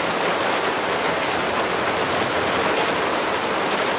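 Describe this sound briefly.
Steady rain falling, an even hiss scattered with the ticks of single drops.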